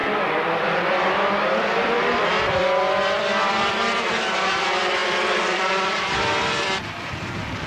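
A pack of 250cc two-stroke Grand Prix racing motorcycles accelerating hard down the straight. Many engines whine over one another, rising in pitch as they rev up through the gears. About six and a half seconds in, the sound suddenly becomes quieter and duller.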